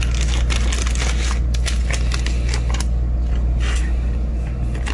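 Panini Mosaic trading cards being handled and sorted by hand, a scatter of light rustles, slides and clicks, over a steady low hum.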